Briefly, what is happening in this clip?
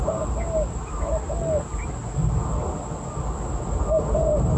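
Spotted doves (turtledoves) cooing: short phrases of several low notes, repeated again and again, over a steady high insect drone and a low rumble.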